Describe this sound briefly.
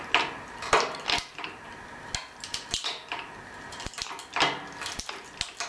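Many irregular metallic clicks, taps and clanks from a microwave oven transformer being handled and worked under a shop press.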